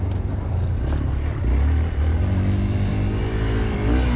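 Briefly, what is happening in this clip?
Hero Xpulse 200's single-cylinder four-stroke engine running under load as the motorcycle rides a dirt trail.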